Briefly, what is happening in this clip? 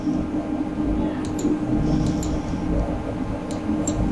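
A few scattered computer mouse clicks over a steady low electrical hum and background noise.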